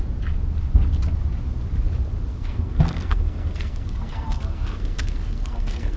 river ship deck, Märkisches Ufer, Berlin, Germany - walking, clogs
river Spree
Sonopoetic paths Berlin